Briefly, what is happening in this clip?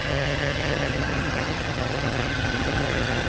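Kawasaki Ninja 250's parallel-twin engine running under way, heard from on the bike.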